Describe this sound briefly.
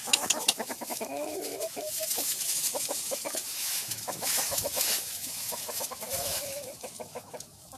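A flock of backyard chickens clucking and calling as they move about.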